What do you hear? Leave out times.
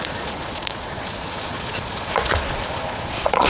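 Newly lit campfire of thin dry twigs crackling, with a few scattered sharp snaps and pops.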